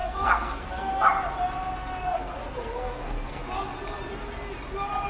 R. Paulo Orozimbo - Cambuci, São Paulo - SP, 01535-000, Brazil - Panelaço (Pot-banging protest) - Fora Bolsonaro! - 20h
Panelaço contra o presidente Jair Bolsonaro. Gravado com Zoom H4N - microfones internos - 90º XY.
Pot-banging protests against president Jair Bolsonaro. Recorded with Zoom H4N - built-in mics - 90º XY.
Região Sudeste, Brasil, 18 March, 20:00